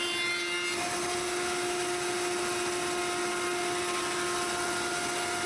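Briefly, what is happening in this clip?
A table-mounted router runs at a steady high whine.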